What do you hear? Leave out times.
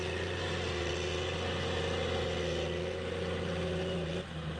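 Caterpillar Challenger MT765B tracked tractor's diesel engine running steadily under load while pulling a seven-furrow reversible plough.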